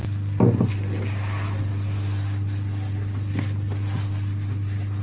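Steady low hum, with one short knock just under half a second in.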